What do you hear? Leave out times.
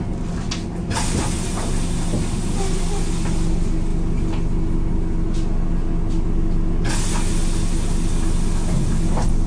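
Scania K230 city bus's diesel engine running.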